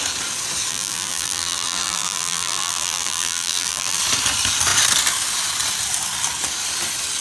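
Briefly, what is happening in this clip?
Several battery-powered Tomy Plarail toy trains running on plastic track.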